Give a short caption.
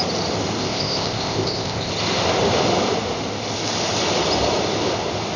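Small waves washing onto a shallow sandy beach.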